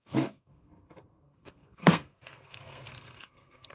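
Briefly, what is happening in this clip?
Close handling sounds of household objects: a string of sharp clicks and knocks, three of them loud, with a short rustling scrape just after the last loud one.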